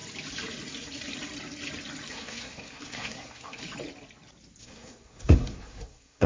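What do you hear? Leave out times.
Rice being washed by hand in a stainless steel bowl under a running kitchen tap: water running and splashing as hands swish and rub the grains.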